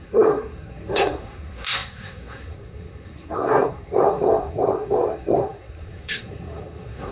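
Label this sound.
lantern pump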